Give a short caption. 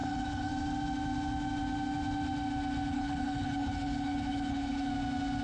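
Electric motors and propellers of a 5-inch FPV quadcopter whining at a steady pitch in cruising flight, picked up by the onboard GoPro with rushing wind noise underneath.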